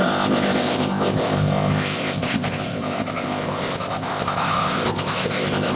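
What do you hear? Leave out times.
V8 engine of a 1985 Toyota Hilux pickup revved hard during a drift, the revs dropping and climbing again a few times, with the rear tyres spinning and squealing in a burnout.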